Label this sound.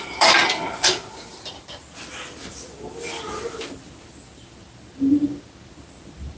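knocks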